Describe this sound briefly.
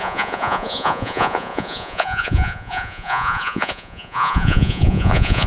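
Farmyard poultry calling.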